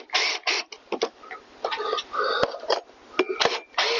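Irregular clicks and knocks from a metal wall-mount bracket and a cordless drill being handled as hex-head screws are set to be tightened into the timber fascia.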